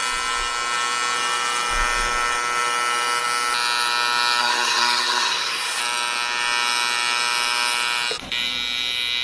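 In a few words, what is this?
TIG welder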